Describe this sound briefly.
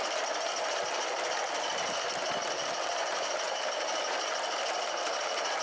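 Accucraft live-steam model of the Lynton and Barnstaple locomotive Lew running under steam: a rapid, even chuffing beat over a steady hiss.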